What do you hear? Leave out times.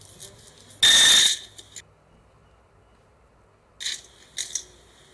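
Paper banknotes and coins being handled and counted on a table: scattered light clicks and taps.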